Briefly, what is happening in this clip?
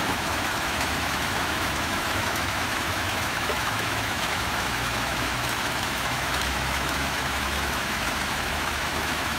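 Steady rain falling: an even, unbroken hiss of drops.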